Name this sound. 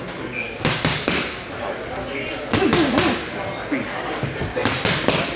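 punches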